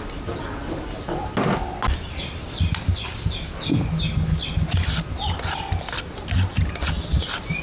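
Kitchen knife peeling a carrot by hand, a quick run of short scraping strokes in the second half, with two sharper knocks in the first few seconds. A small bird chirps in the background, a string of short falling notes near the middle.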